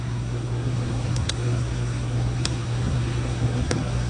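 Steady low mechanical hum, with a few faint light clicks from gloved hands handling the ignition coils on top of the engine.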